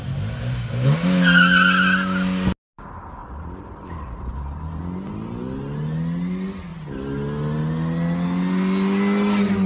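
Car engine revved hard at a launch with tyres squealing, held at high revs. After a brief cut to silence, a car engine accelerates through the gears, its pitch rising, with a gear change about six and a half seconds in and another at the end.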